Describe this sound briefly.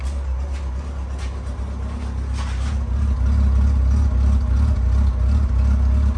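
Honda Gold Wing GL1500's flat-six engine idling smoothly on its quiet stock exhaust, with the slight lope typical of these older Gold Wings, running just after the choke has been backed off.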